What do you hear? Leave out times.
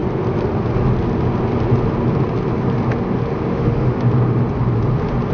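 Inside a car at highway speed: a steady drone of tyre and engine noise, with rain on the windshield and the wipers running.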